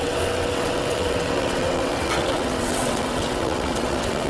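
A steady motor hum with a few faint steady tones, and a brief soft hiss about three seconds in.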